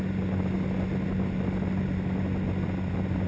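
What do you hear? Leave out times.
Radio-controlled model airplane's motor and propeller running steadily in flight, heard from a camera mounted on the plane itself: a constant drone over a steady hiss.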